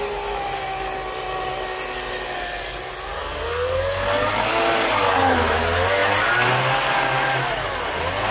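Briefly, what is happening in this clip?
Petrol chainsaw running, its engine pitch repeatedly rising and falling as it is throttled up to cut through wooden crate boards and eased off between cuts.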